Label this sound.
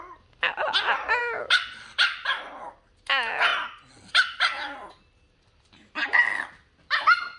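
dog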